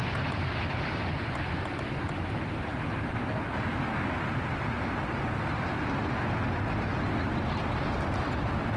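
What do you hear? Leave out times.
KLM Boeing 777's GE90 jet engines rumbling as the airliner touches down and rolls out on the runway.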